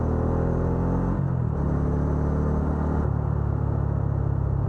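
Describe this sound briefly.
Bajaj Dominar's single-cylinder engine heard from the bike itself under way, accelerating.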